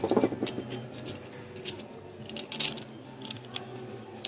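Metal hand tools handled on a workbench: tongue-and-groove pliers picked up and worked around a bolt and nut, giving irregular light metallic clicks and clinks, with a brief scraping rustle at the start.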